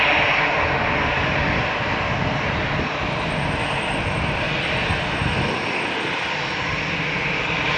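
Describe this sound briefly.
Airbus A319 twin jet engines running at taxi power.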